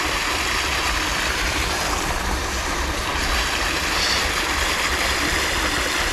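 A steady, even rushing noise without distinct splashes or clicks.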